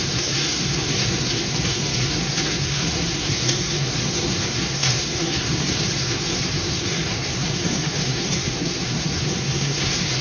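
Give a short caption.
Chicken pieces sizzling as they fry in a nonstick frying pan, stirred with a spatula, with a few sharp taps of the spatula on the pan.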